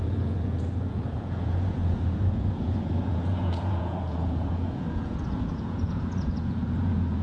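Water pump churning a pool of green water into bubbles: a steady low hum under a continuous rushing, bubbling noise, cut off briefly at the very start.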